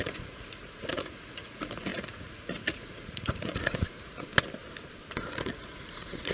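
Footsteps crunching and clicking on hard glacier ice in an uneven series, with the tap of trekking poles, cutting off suddenly near the end.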